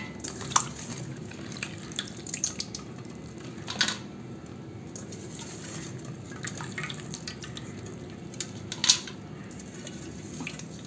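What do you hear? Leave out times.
Hands squeezing and stirring sliced bitter gourd in a pot of water.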